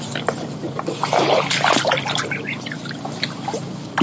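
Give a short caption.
Water splashing and trickling in a shallow stream as someone wades and works a hand net through it, in irregular bursts.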